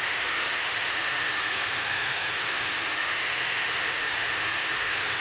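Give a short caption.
Cheap benchtop table saw ripping a long board of black locust hardwood lengthwise: the motor and blade run steadily under load, with a high whine that wavers slightly as the blade works through the hard timber.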